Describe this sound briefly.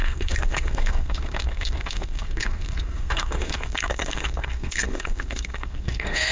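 Close-miked eating sounds: biting into and chewing crisp, broth-soaked tortillas filled with shredded meat and cheese, with wet mouth clicks and crunches in quick irregular succession over a low steady hum.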